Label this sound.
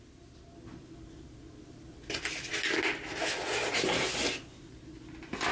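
plastic bag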